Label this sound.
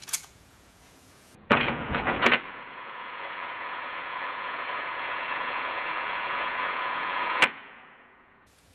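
camera shutter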